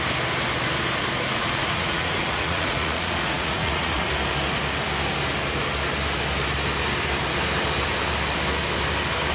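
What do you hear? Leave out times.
Large sawmill log bandsaw running, its blade cutting through a big trembesi log, over a steady low machine hum.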